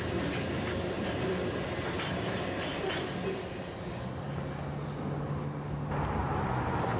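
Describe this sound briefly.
Freight train of tank cars rolling past, a continuous rumble and rattle of steel wheels on rail.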